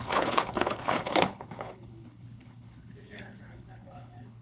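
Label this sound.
plastic toys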